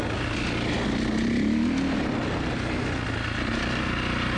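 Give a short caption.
Dirt bike engine running under way on a trail, its pitch rising and falling a few times with the throttle.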